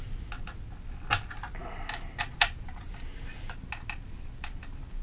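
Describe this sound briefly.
Small screwdriver tightening the screws that hold a solid-state module to the side of a plastic utility case: scattered light clicks and ticks at an uneven pace, with faint scraping of the case being handled.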